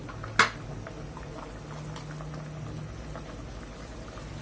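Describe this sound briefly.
Pot of oyster-mushroom broth boiling on the stove, a steady bubbling.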